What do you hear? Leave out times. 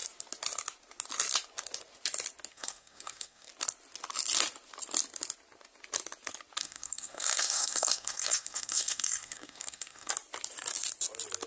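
Crinkly plastic gift packaging being torn open and rustled by hand, in irregular bursts of tearing and crumpling.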